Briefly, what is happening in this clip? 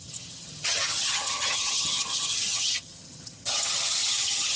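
Garden-hose spray nozzle hissing as water is sprayed hard against a Suzuki outboard's lower cowling at its telltale outlet, which isn't peeing. The spray stops and starts several times.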